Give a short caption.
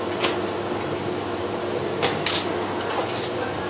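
Light metal clinks of a stainless steel saucepan against steel cake rings and tray as melted chocolate is poured.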